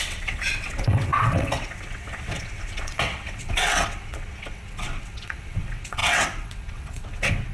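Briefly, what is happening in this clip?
A metal spoon stirring a thick paste into gravy in a metal pan, with scattered scrapes and clinks against the pan.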